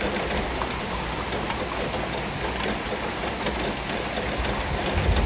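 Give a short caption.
Heavy rain falling steadily, an even hiss.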